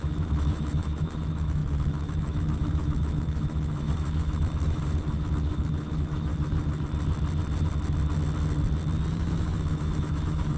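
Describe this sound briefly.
Quadcopter's electric motors and propellers running steadily, heard from the camera on board: a constant hum with a thin high whine that rises briefly in pitch a few times.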